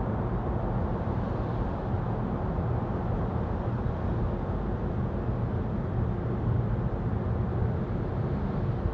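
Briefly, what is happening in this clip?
Volvo EX30 electric car driving: steady low tyre and road rumble with no engine note.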